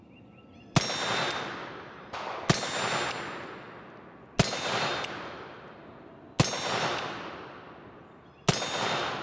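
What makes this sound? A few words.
revolver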